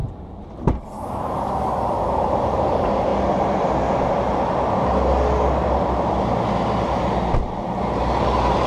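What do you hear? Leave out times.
Highway traffic rushing past.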